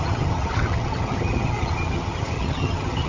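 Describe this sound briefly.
Outdoor garden ambience: small birds chirping a few times over a steady low rumble.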